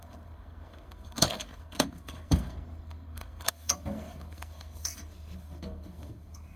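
Several sharp knocks and clatters in quick succession, from climbing up the step and into a truck cab, over a steady low hum.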